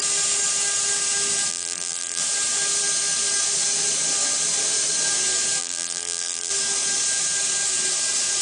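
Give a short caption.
CNC router's spindle running steadily while its bit carves a relief pattern into a wood panel: a constant high hiss and whine, with a lower hum that wanders slightly in pitch as the head moves.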